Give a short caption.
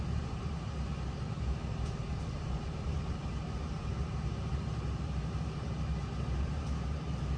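Steady low rumble of an NI Railways Class 3000 (CAF C3K) diesel multiple unit.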